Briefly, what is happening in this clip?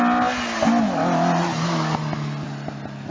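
Classic rally car, a Mk1 Ford Escort, driving up the road with the engine pulling hard.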